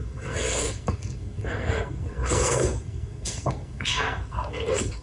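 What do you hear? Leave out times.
Soft eating sounds from a person taking soft tofu stew (sundubu jjigae) from a wooden spoon: short sips, slurps and chewing.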